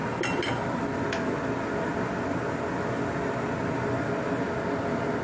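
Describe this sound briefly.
A spatula knocking and clinking against a ceramic plate and the wok as stir-fried greens are served.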